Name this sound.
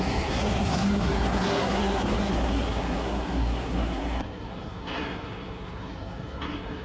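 road traffic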